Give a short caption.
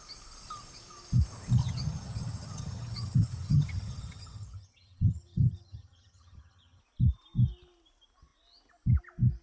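Forest ambience.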